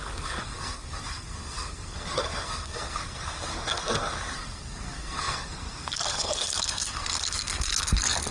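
Water lapping faintly at a bass boat's hull, then a hooked bass splashing at the surface as it is reeled in. The splashing starts about six seconds in, and a few thumps near the end come as the fish is swung aboard onto the deck.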